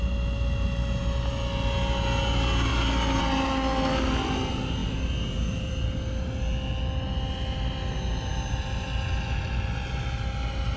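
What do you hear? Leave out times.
Align T-Rex 700 RC helicopter in a Bell Jet Ranger scale body flying: a steady whine of rotors and drivetrain.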